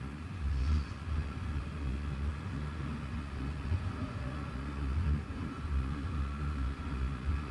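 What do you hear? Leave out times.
Riding noise on a moving Honda motorcycle: a loud, uneven low rumble of wind on the microphone over the engine running at road speed.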